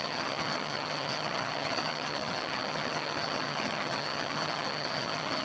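Steady tropical forest ambience: a continuous high-pitched insect drone over an even hiss.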